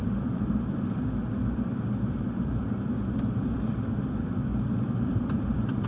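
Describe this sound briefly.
Hurricane Ian's wind blowing steadily, buffeting the microphone with a deep, unbroken rumble.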